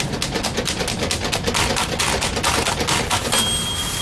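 A fast, irregular run of sharp clicks, several a second, that stops about three and a half seconds in. A faint, steady high whistle over a soft hiss follows.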